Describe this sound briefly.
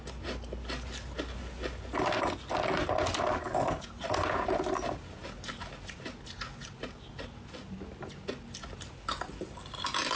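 Close-miked crunching and chewing of hard crushed ice: a long run of crisp cracks.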